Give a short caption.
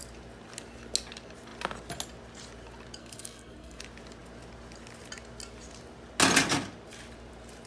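Metal clanks and clinks of a treadmill motor being taken apart by hand with a spanner, the housing and parts knocked and set down: about a dozen separate knocks with gaps between, over a faint steady hum.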